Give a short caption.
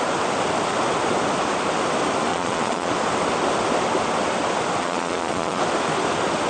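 Shallow rocky river rushing steadily over boulders and small cascades.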